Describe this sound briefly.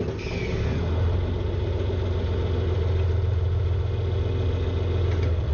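Tractor engine running steadily with the PTO driving a pull-type mower-conditioner, its reel turning: a test run of the mower after its broken PTO shaft was repaired.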